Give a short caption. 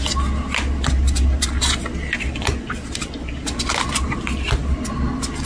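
Tarot cards being slid off a stack and set down one after another by hand, making faint, irregular clicks and snaps of card stock over a low room hum.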